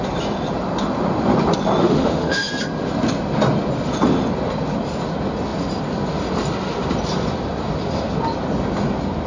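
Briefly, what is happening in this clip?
Mixed freight train of hoppers, gondolas and flatcars rolling past.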